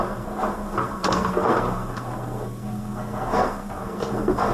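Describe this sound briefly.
Table hockey game in play: the control rods sliding and rattling in their slots, with irregular sharp clacks of the players and puck.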